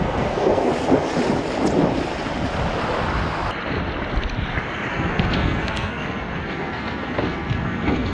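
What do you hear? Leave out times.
Wind buffeting the microphone of a board-mounted action camera, mixed with the rush and splash of whitewater around a stand-up paddleboard riding a breaking wind wave. The noise is steady and heavy.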